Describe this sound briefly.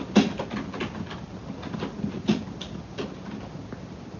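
Domestic cat licking and grooming its paw.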